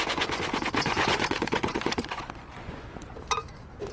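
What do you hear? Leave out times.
Dry packaged rice mix poured from its paper packet into a metal camp kettle.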